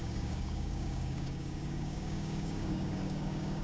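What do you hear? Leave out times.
Carbureted Chrysler V8 of a 1990 Dodge D350 rescue truck running under way, heard from inside the cab.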